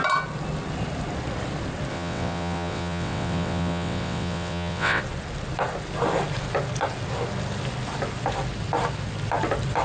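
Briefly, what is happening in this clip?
Okra and dried prawns frying in a non-stick pan, stirred with a spatula.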